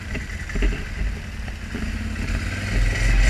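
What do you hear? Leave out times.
Can-Am ATV engine running and revving as the quad pulls away and rides over rocky dirt.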